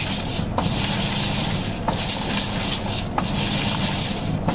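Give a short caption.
Coin-operated Sanyo sneaker washer in its wash cycle.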